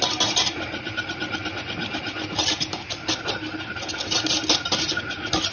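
Wire whisk scraping and rattling against a stainless steel saucepan in quick repeated strokes, stirring thickening pastry cream. The strokes come in stretches, loudest near the start, around the middle and over the last two seconds.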